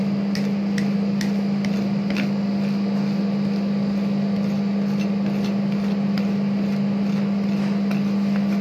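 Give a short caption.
Steady hum of a rolled-ice-cream machine's refrigerated steel pan, under the scraping of metal spatulas spreading ice cream across the frozen plate.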